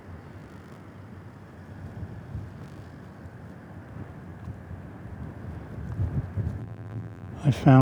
The concrete man arrived about 20 years ago. Who made him and left him here is unknown and remains a mystery. He lies facedown in the desolate grey shingle, patches of organge lichen on his back and dark moss growing down his spine and under his arm.
England, United Kingdom, 24 July 2021, 15:48